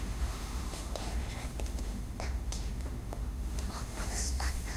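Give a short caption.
A child whispering softly, with small mouth clicks and a steady low hum underneath.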